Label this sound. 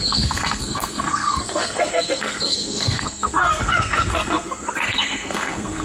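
rooster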